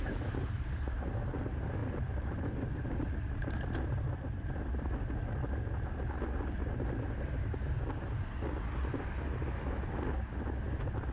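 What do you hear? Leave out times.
Steady low rumble of wind buffeting an action camera's microphone while riding a road bike, mixed with tyre and road noise.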